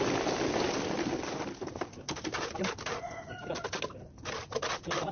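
Chickens clucking and squawking, over a loud rush of splashing and a run of knocks as a mason works with a pail and trowel in the water-filled brick pit.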